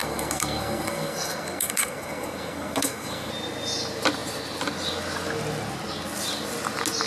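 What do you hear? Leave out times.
Scattered clicks and rattles as a hanging luggage scale's metal hook and strap are handled and hooked onto a bicycle saddle.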